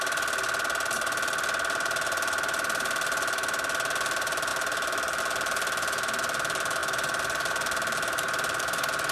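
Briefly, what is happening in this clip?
Home-movie film projector running: a steady mechanical clatter from the film-advance mechanism with a constant whine.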